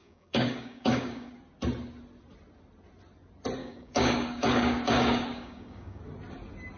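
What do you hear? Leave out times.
A dozen or so sharp metallic knocks, each ringing briefly.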